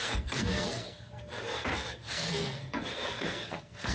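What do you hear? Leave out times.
A person doing burpees.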